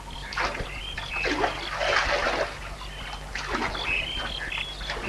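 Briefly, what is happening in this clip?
Soft splashes of river water stirred by hand.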